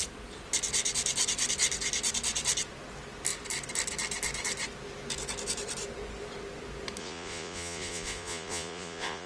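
Small white plastic rod being sanded end-on against sandpaper with quick back-and-forth strokes, in several bursts of scratching with short pauses between, fainter in the later part. A single sharp tap near the end.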